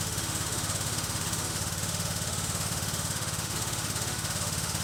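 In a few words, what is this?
engine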